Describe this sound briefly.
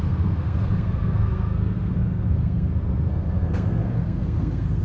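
Road traffic: motor vehicle engines running close by in a steady low rumble.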